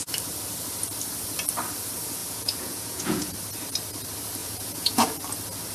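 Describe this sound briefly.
Batter-coated baby corn frying in hot oil in a steel pan, a steady sizzle, while a wire-mesh skimmer scoops the pieces out.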